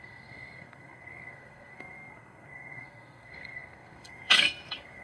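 Night insects chirping in a steady, softly pulsing high trill, with one short, loud, sharp sound about four and a half seconds in.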